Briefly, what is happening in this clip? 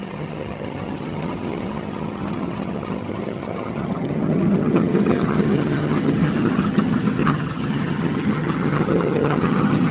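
Model railway locomotive hauling coaches along its track.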